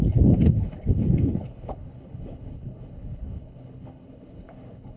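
Wind buffeting the microphone in two strong gusts over the first two seconds, then dying down to a low, quieter rumble with a faint click or two.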